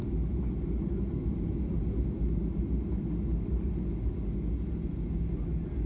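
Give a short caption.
Cabin noise inside a Boeing 737-800 taxiing: the CFM56 jet engines running at low taxi thrust give a steady, even low rumble, with no spool-up.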